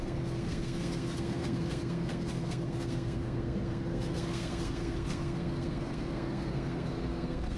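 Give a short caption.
MAN A22 bus (Wright Meridian body) heard from inside, its engine running with the cooling fan 'hoovering', a steady drone.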